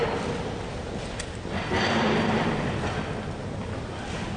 The performance, that involves the audience, were attended by 72 people. You hear parts of them shouting and humming.
Sofia, Bulgaria, 4 April 2011, 20:44